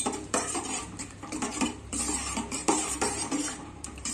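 Steel spoon stirring poha payasam in a stainless-steel pot, scraping and clinking against the pot in irregular strokes as the jaggery syrup is mixed into the cooked poha and milk.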